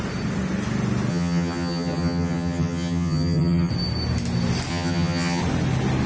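A motor vehicle's engine running steadily, with the noise of road traffic.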